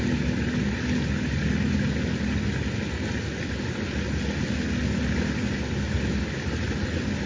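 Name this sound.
engine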